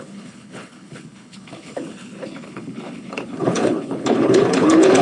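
Domestic electric sewing machine stitching a drawstring-bag casing seam. It is paused for about three seconds, with only a few faint clicks. Then the motor starts again partway through and its whine rises in pitch as it speeds up to a steady stitching run.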